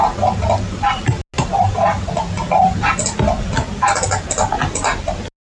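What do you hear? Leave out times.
Computer keyboard and mouse clicking: light, irregular clicks in small clusters.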